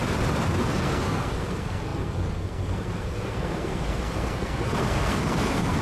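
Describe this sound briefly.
Ocean surf: waves breaking and washing up the shore in slow surges.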